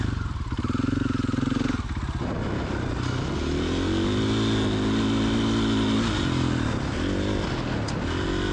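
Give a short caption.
Dirt bike engine under way on a rough trail, its pitch repeatedly climbing and dropping as the throttle is worked.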